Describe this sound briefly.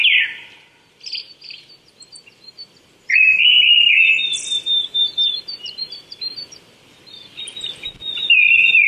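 Japanese thrush singing.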